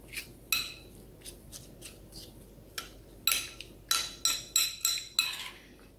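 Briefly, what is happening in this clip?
Metal spoon clinking and scraping against a ceramic bowl while tossing a wet kinilaw of raw anchovies, apple and onion. The clinks come irregularly.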